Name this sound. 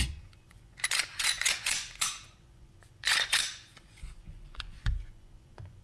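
pistol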